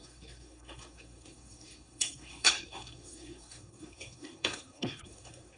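A few sharp clinks of cutlery and dishes against a plate, four in all, the loudest about two and a half seconds in with a brief ring.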